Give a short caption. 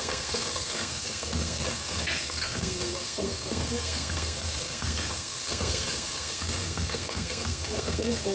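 Chopped onion and a bay leaf frying in oil in a stainless steel pot with a steady sizzle. A ladle stirs and scrapes through them, with a couple of sharp clicks against the pot.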